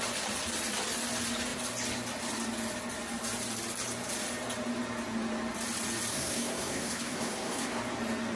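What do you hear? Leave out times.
Upright vacuum cleaner running over carpet, its motor humming steadily while small hard bits of debris crunch, click and rattle as they are sucked up through the nozzle and hose. The crackling swells and fades with each push and pull of the vacuum.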